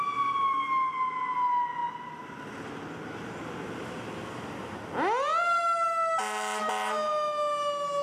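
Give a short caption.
Federal Signal Q2B-type fire apparatus sirens.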